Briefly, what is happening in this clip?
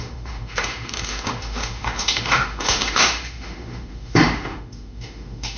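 A cardboard multipack of butane gas canisters being handled and opened and a metal canister pulled out: irregular rustling of the packaging with scattered sharp clicks and knocks.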